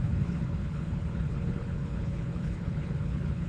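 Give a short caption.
Steady low rumble of a Boeing 787-8 Dreamliner heard from inside the passenger cabin: engine and airflow noise, with a faint steady hum on top.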